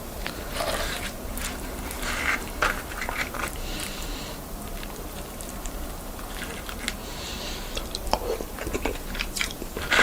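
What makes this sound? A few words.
chewing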